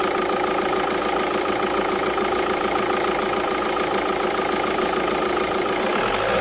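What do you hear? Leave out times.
2004 SEAT Toledo's diesel engine idling and being revved.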